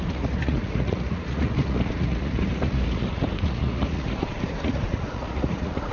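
Wind buffeting the action camera's microphone over the rolling rumble of mountain bike tyres on rough asphalt, with small ticks and rattles throughout.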